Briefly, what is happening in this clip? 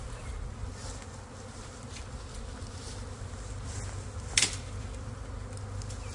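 A honeybee swarm buzzing steadily and densely while its cluster is pulled down from a branch and disturbed.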